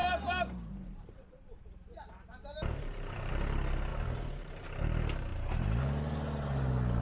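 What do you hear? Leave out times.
Off-road 4x4 engines revving in repeated rising and falling surges under load as they climb a muddy, rutted track.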